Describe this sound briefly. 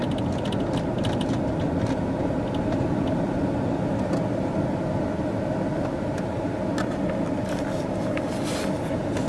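Steady road and engine noise inside a moving car's cabin.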